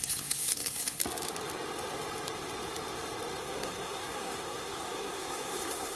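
Handheld spray firework burning, crackling at first, then about a second in turning into a steady hiss of sparks as it changes colour stage.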